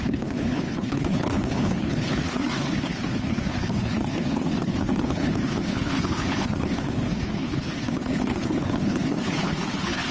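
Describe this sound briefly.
Aerial fireworks shells bursting in a dense, continuous barrage of bangs and crackle.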